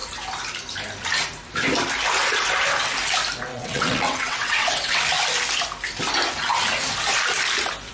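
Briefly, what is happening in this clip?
Bath water splashing in a bathtub as a puppy is rinsed off, water poured over its coat from a cup again and again.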